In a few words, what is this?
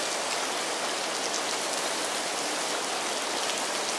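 rain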